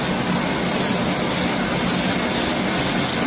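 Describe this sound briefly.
Fiber laser cutter cutting a small circle in a thin gold sheet.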